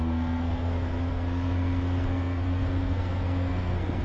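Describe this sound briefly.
Motorcycle engine heard from on board over steady wind rush.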